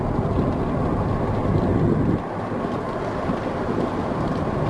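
Motorhome driving along a highway: steady engine and road rumble heard from inside the cab, easing slightly about halfway through.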